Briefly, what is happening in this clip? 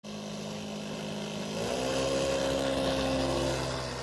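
RC model airplane engine running.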